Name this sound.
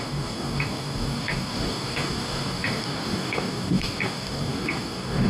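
pendulum clock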